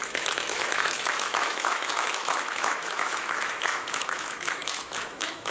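Audience applauding: dense clapping from many hands that starts suddenly and keeps up steadily.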